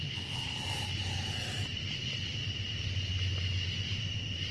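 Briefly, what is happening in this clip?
Steady chorus of night insects, a continuous high trill, with a few faint clicks.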